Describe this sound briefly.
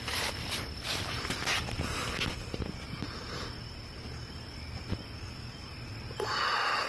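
Evening outdoor ambience: a steady high insect trill throughout.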